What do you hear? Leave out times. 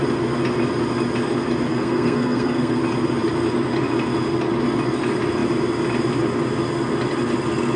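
Logan metal lathe running steadily while a new jobber drill bit in the tailstock chuck bores into the spinning workpiece, drilling quickly. The motor and drive give an even hum with constant tones.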